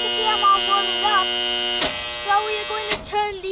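Loud, steady mains-frequency electrical hum and buzz from the lighting control and ballast gear of 400-watt metal halide court lights. A little over halfway through, a click and the hum cuts off. A second click follows about a second later, then a child's voice near the end.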